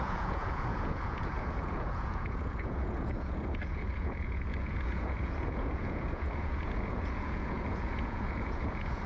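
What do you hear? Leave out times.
Steady low rumble of wind and road noise picked up by a bike-mounted microphone while riding beside passing car traffic.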